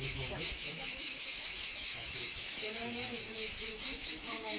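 Insects chirring in a loud chorus, a high, rapid, evenly pulsing drone that does not let up.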